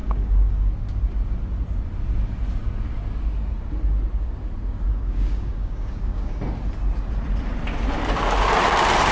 cologne, thürmchenswall, rubble slide
stones sliding down a rubble slide
soundmap nrw: social ambiences/ listen to the people in & outdoor topographic field recordings
July 2009